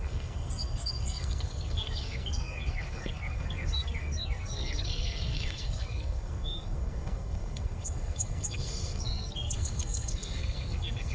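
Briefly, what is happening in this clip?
Several songbirds singing in repeated bursts of quick chirping phrases, over a steady low rumble.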